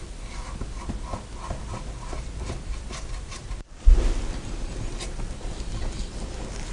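A small paintbrush rubbing and dabbing along a seam on the wooden stern of a model ship, washing off excess glue: faint, soft scratchy strokes, broken by a brief dropout about halfway.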